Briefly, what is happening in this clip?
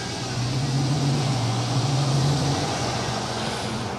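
Road traffic heard from inside a moving car.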